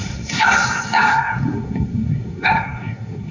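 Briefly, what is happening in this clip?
A dog barking: four short barks.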